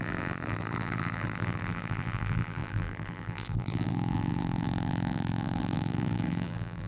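A motor vehicle engine running close by in two stretches, dipping briefly about halfway with a sharp knock, then dropping away near the end.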